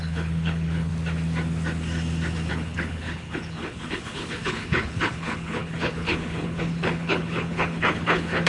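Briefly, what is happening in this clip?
Steam locomotive working, with hissing steam and quick, regular exhaust beats over a steady low hum.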